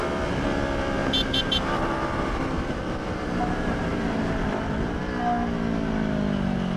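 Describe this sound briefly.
Kawasaki Ninja 400 parallel-twin through a Yoshimura R11 full exhaust system, heard from inside the rider's helmet. The engine note rises and dips with the throttle.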